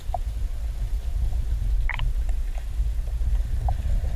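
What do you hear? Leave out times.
Low, steady underwater rumble picked up by a submerged camera in the sea.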